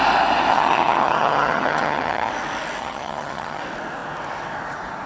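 A car passing close by on a country road, its tyre and road noise swelling to a peak about a second in and then slowly fading away.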